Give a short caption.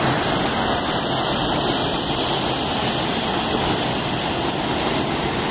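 Steady rush of water from a waterfall and the shallow rapids below it, an even hiss with no change in level.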